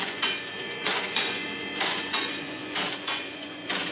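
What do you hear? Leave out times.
Car lift going up.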